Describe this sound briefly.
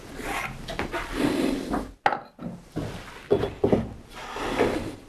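Bench chisel paring a small chamfer on a hardwood furniture leg.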